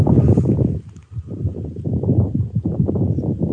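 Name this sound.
wind noise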